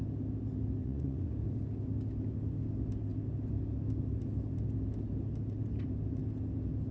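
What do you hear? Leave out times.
Steady cabin noise inside a Bombardier CRJ900 in flight: an even low rumble of airflow and the jet's rear-mounted GE CF34 turbofan engines, with a constant low hum underneath.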